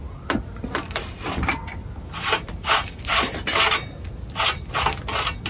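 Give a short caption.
Bicycle bottom-bracket bearing cup being unscrewed by hand from the steel frame shell: quiet, irregular metallic clicks and ticks from the threaded cup and its ball bearings.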